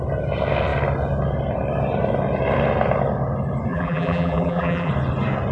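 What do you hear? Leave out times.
Helicopter in flight.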